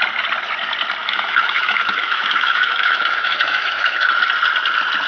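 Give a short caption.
Spring water running steadily from a spout.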